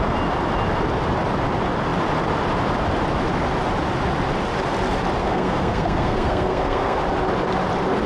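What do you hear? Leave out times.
Sportfishing boat's engines running as it passes through the inlet, mixed with wind and breaking surf.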